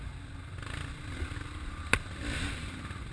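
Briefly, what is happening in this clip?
Dirt bike engine running while the bike rides a rough forest trail, heard from on board, with frequent sharp knocks and rattles from the bumps.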